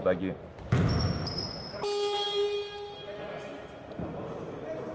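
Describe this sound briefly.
A basketball bouncing on a hardwood court during play, echoing in a large hall, with voices calling out.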